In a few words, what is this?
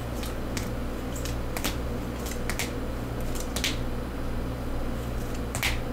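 card holders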